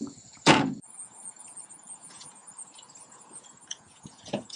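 A single short, loud noise about two-thirds of a second in, then quiet outdoor ambience with a steady, high, shrill insect chirping and a few faint clicks.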